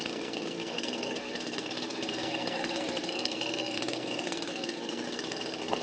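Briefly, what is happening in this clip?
A 25cc Chinese Stihl-clone tree-climbing chainsaw's two-stroke engine runs just after a cold start on choke.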